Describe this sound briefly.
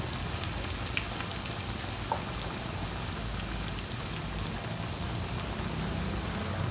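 Battered cauliflower pakoda deep-frying in hot oil in a steel pot.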